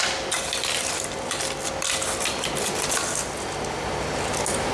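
Ice cubes clicking and clattering as they are dropped a few at a time into the plastic bowl of a food processor holding ground beef, over a steady low hum.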